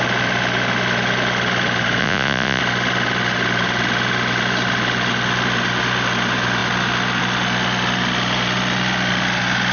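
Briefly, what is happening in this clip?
Kubota compact tractor's diesel engine running steadily while pulling a rotary tiller through a flooded rice paddy.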